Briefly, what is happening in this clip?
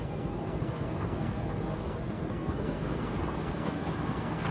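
Tracked rice combine harvester, a Somboon Pattana machine on a 12HL track undercarriage, running steadily: a constant engine-and-machinery drone with a steady low hum throughout.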